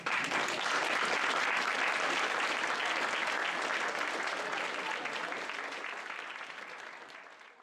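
Theatre audience applauding: a few first claps, then full, dense applause that slowly dies away toward the end.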